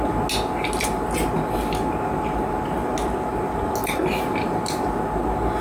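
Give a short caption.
Close-up eating sounds of banku and slimy okro soup eaten with the fingers: wet squishes and scattered sharp clicks of chewing, over a steady faint hum.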